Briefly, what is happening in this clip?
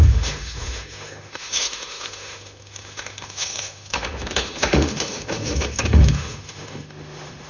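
Keys jangling and the clicks and clunks of door knobs and latches being worked, with a few heavy thumps.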